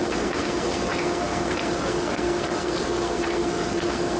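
Close-miked chewing of a donut with the mouth closed: irregular soft mouth clicks and smacks, roughly two a second, over a steady low hum.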